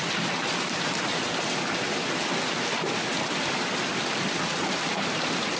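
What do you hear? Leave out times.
Hailstorm: hail and heavy rain pelting the deck and yard in a steady downpour, with frequent sharp clicks of single hailstones striking.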